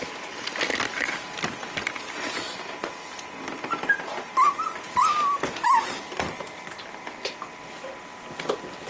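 Wire fox terrier puppies whining: a few short high whines, close together, from about three and a half to five and a half seconds in, among scattered knocks and scratching.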